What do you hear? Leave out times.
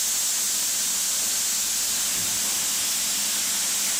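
Sawmill machinery running steadily, heard as a loud, even hiss.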